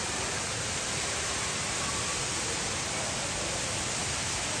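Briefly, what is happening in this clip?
Steady rush of a very large indoor waterfall, the Rain Vortex, pouring down from the glass dome into its pool, with faint voices of people in the background.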